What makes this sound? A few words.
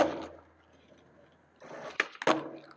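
skateboard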